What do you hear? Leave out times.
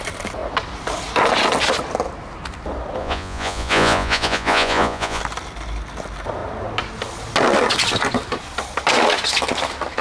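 Skateboard wheels rolling on asphalt and concrete, with sharp clacks and scrapes of the board and trucks hitting the ground and ledges.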